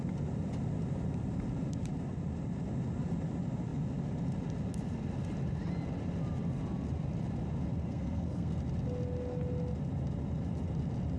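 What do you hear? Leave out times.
Airbus A321 jet engines at takeoff thrust heard from inside the cabin: a loud, steady low roar through liftoff and the initial climb.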